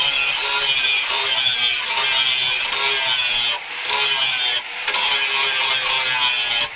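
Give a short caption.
Angle grinder running with its abrasive disc pressed against a steel knife blade: a steady, high grinding hiss over the motor's whine.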